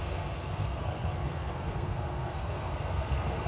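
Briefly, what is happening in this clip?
Airbus A319-115's twin CFM56 jet engines running at low taxi power.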